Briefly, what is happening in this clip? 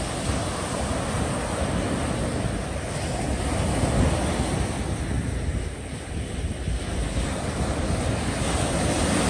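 Small waves breaking and washing up a sandy beach.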